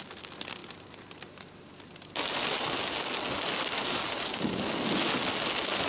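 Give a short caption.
Thunderstorm.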